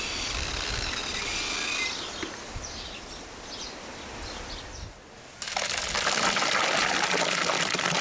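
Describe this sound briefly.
Electric drill driving a long blending shaft through watermelon flesh in a large aluminium pot.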